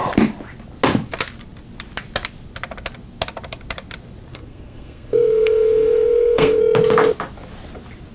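Desk telephone in use: the handset is lifted with a clunk, then its keypad buttons are pressed in a quick run of a dozen or so plastic clicks. After that a steady ringing tone sounds from the earpiece for about two seconds as the number rings out.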